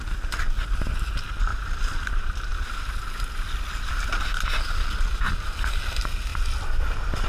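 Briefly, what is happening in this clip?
Off-road 4x4 vehicles' engines working steadily on a sandy forest track.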